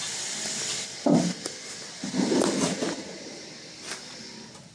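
A galvanised steel pipe being handled on a metal ute tray: a sharp knock about a second in, then a longer rough clattering scrape, and a short click near the end.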